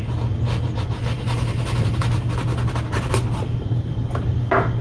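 A blade slicing through packing tape along the seam of a cardboard box: a quick run of scratchy rasping strokes, with one sharper tearing stroke about four seconds in. A steady low hum sits underneath.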